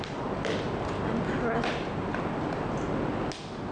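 A few sharp clicks and taps as a charging cable's plug is handled and pushed into the socket of a power bank in a zip case, the loudest click near the end. A brief voice sound comes about halfway through.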